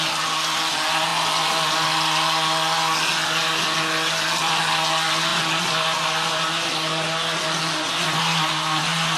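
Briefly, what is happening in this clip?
G 54 plaster spraying machine running steadily while gypsum plaster is sprayed onto a wall: a constant machine hum with a hiss over it.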